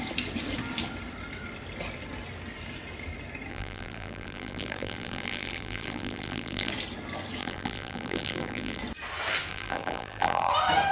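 Kitchen tap running into a stainless steel sink with hands being washed under the stream; the water stops about nine and a half seconds in. Near the end comes a short, louder, high-pitched sound.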